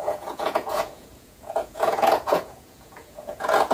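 Cardboard pizza box scraping and rustling against sheet-metal bodywork in a few short, faint bursts.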